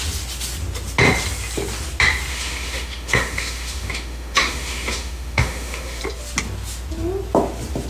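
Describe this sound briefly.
Wooden rolling pin rolling out shortbread dough on a floured pastry mat.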